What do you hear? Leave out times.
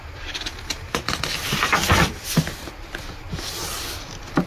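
Paper rustling as an instruction booklet is handled and its pages turned.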